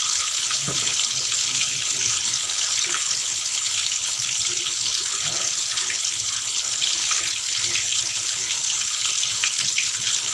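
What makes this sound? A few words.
frying food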